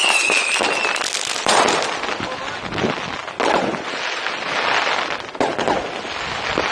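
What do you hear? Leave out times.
New Year's Eve firecrackers and fireworks going off, with sharp bangs at irregular intervals over a crackling background.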